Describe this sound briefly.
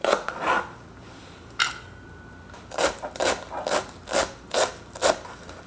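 Chef's knife slicing green onions and chopping leafy herbs on a cutting board.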